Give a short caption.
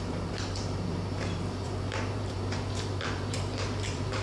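Close-miked chewing of a mouthful of crispy pork and rice eaten by hand: irregular wet smacks and crunchy clicks. A steady low hum sits underneath.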